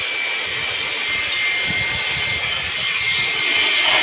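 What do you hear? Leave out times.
Small handheld electric air blower running steadily.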